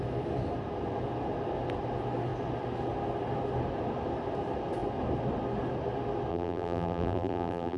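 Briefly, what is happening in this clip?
Inside a moving C751B metro train: steady running noise of wheels on rail with a low motor hum, growing louder and harsher as the train runs into the tunnel.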